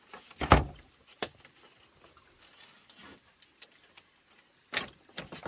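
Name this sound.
knocks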